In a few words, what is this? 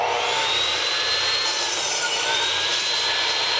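miter saw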